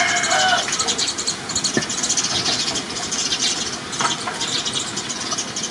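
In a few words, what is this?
rooster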